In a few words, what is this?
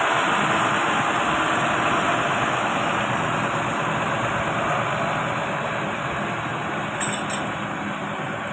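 forklift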